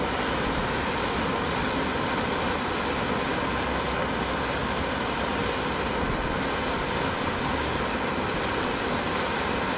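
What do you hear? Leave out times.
Steady roar of a handheld gas torch flame heating the pinion yoke and nut of a Dana 25/27 front axle, to free a part that won't budge.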